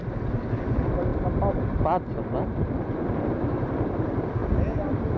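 Motorcycle being ridden at low speed: its engine running under a steady low rumble of wind on the microphone, with a brief voice call about two seconds in.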